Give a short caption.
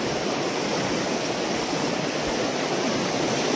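A river in spring flood, rushing steadily.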